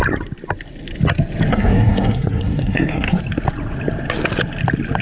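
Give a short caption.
Underwater sound heard through an action camera's housing: churning, bubbling water from breaking surf, swelling and easing in surges, with scattered sharp clicks and knocks.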